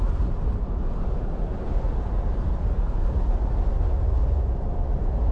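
Steady, loud low rumble of a moving vehicle, cutting in abruptly just after the start and holding even throughout.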